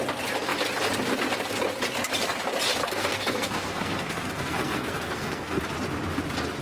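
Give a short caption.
SSI industrial shredder crushing plastic football helmets: a dense, continuous crackling and cracking of breaking plastic.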